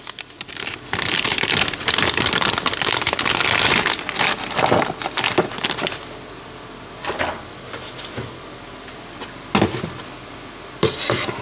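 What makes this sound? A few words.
plastic bag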